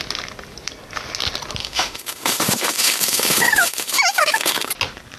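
Plastic packaging crinkling and rustling as supplies are handled and pulled from a cardboard box, loudest in the middle, with a couple of short squeaks around three and a half seconds in.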